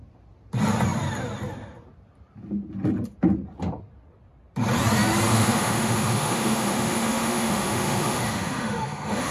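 Corded electric drill boring into a log: a short run that winds down, a few quick trigger bursts, then a long steady run from about four and a half seconds in, dipping in pitch briefly near the end as the bit loads up.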